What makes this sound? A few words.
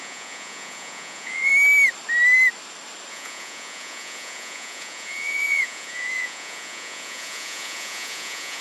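animal call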